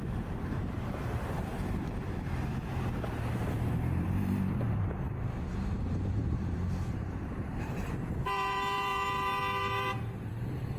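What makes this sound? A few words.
vehicle horn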